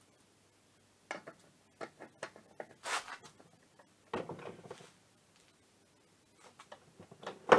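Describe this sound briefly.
Irregular knocks, clicks and metallic clatter of scooter transmission parts being handled and fitted onto the aluminium engine crankcase.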